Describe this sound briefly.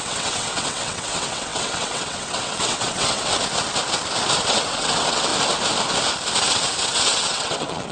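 Small 15-gram gold glitter fountain (Nico Goldglitzerfontäne) going off.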